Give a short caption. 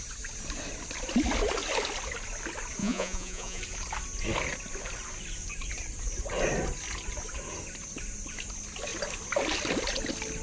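Water sloshing and splashing as an Asiatic black bear moves about in a shallow pool, handling large blocks of ice.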